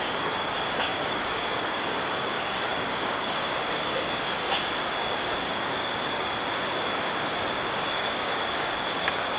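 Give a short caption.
Insects calling.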